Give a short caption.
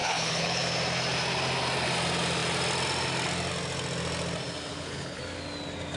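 Turbocharged diesel engine of a pro stock pulling tractor running loud, with a high turbo whine over the engine note.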